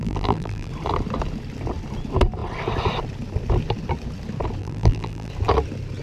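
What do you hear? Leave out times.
Steady running, trickling water, with scattered sharp clicks and knocks.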